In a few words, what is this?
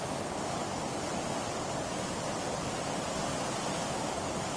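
waterfall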